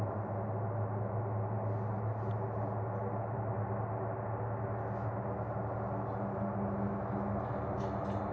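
Lockheed C-130J Super Hercules turboprops at takeoff power, giving a steady low propeller drone with a few even overtones above it and no rise or fall in pitch.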